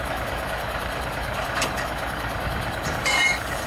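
Diesel engine of a semi truck idling steadily. A little after three seconds a brief high-pitched chirp sounds over it.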